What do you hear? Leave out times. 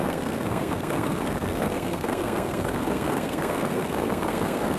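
Wind rushing over the microphone of a camera riding on a motorcycle at track speed, mixed with the bike's engine running steadily under way; the level stays even throughout.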